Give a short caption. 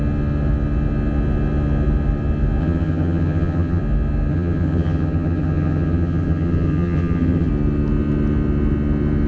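Cabin noise of an Airbus A320 in its climb after takeoff, heard inside the passenger cabin: the jet engines and airflow make a steady, loud drone with several constant hums and whines, unchanging throughout.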